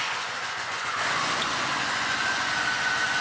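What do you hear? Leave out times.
Kawasaki Vulcan 900 Custom's V-twin engine being started: a short click.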